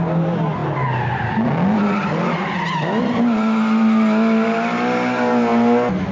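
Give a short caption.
Rally car engine revving hard, rising and falling.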